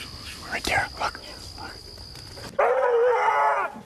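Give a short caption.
Hounds baying on a bear track, faint and distant, each bay rising and falling in pitch, over a steady high whine.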